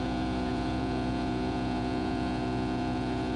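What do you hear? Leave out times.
Boeing 757-200's Pratt & Whitney PW2000 turbofan engines running at climb power after takeoff, heard inside the cabin: a steady drone with several high whining tones held over it.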